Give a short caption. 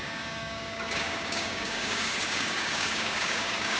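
Fully automatic horizontal hydraulic baling press running.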